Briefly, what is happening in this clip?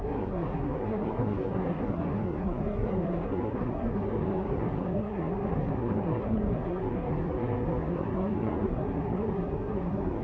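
Car driving at expressway speed: a steady rush of tyre and road noise with a low engine hum, and a couple of brief knocks from the road surface.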